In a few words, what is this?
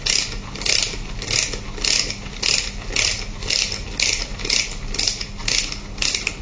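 ratchet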